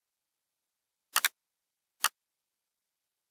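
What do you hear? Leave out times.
Computer mouse clicks: about eighteen short, sharp clicks at uneven intervals, some in quick double-click pairs, with silence between them.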